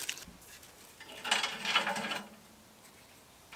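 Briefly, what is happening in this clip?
Thin dry twigs snapped by hand into kindling, a string of sharp irregular snaps with some rustling of the sticks, and the twigs laid onto a wood stove's metal grate.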